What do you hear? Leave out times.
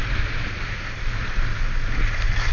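Wind buffeting the microphone of a camera worn by a downhill skier, with the skis hissing and scraping over groomed snow.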